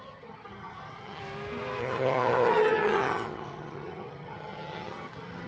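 Drag-racing car engine going past: a steady engine note that swells to its loudest about two and a half seconds in, its pitch falling as it passes, then running on more quietly.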